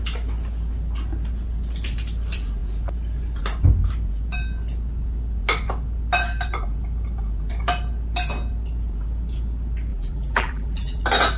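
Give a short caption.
Chopsticks tapping and clinking against ceramic bowls, side-dish plates and containers: scattered, irregular sharp clicks, some in quick little clusters, over a low steady hum.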